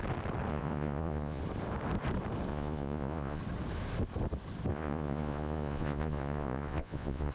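Wind rushing over the microphone of a camera moving fast down a ski slope, a loud, steady buffeting that eases briefly twice, about halfway through and near the end.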